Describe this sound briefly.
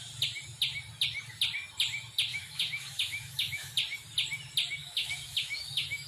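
Birdsong.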